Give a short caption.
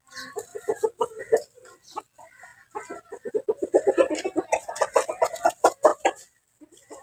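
Chicken clucking in runs of rapid short clucks.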